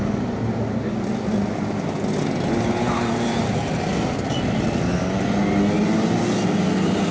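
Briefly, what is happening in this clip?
Several Rotax DD2 125 cc two-stroke kart engines running, their pitch rising and falling with the throttle.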